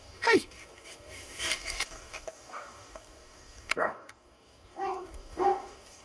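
Dog yelping and whining in short calls that fall in pitch: a loud one about half a second in, another near four seconds, and two softer ones near the end.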